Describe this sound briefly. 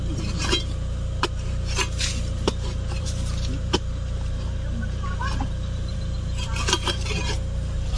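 A long-handled steel spade chopping and scraping into dry, stony soil, with irregular sharp metallic clinks as the blade strikes earth and stones.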